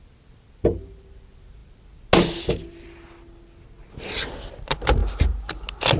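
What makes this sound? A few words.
rifle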